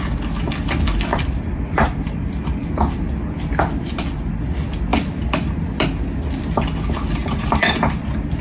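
A utensil stirring and mashing guacamole in a bowl, knocking irregularly against the bowl about once a second; the loudest knock comes near the end.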